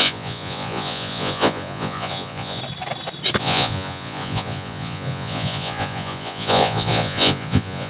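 A flat metal blade scraping crumbled old sole residue off the edge of a leather sandal, clearing it so the glue for a new sole will grip. Short scratchy strokes: a loud one at the very start, more bursts about three and a half and seven seconds in, with small ticks between.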